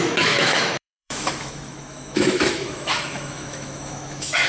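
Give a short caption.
Automatic aluminium ingot stacking machine at work.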